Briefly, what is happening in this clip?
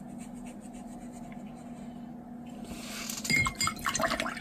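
A watercolour brush rinsed in a glass jar of water.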